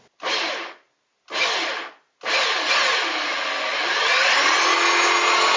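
Handheld power drill with a hole saw cutting a 1.5-inch hole through the thin plastic wall of a wastebasket: two brief spin-ups, then a continuous run from about two and a half seconds in, the motor's pitch wavering as the saw bites.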